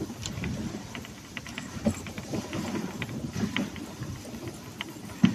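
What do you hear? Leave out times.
A dog sled running over snow behind a husky team: a continuous uneven rumbling scrape from the runners.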